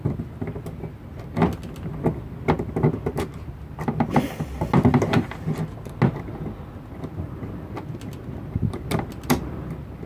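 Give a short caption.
Ratchet click of a Haller alarm clock movement snapping against its ratchet wheel as the mainspring is let down step by step with a screwdriver.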